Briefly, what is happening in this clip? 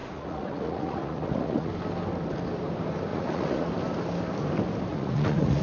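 Wind and rushing water from a fast boat's spray.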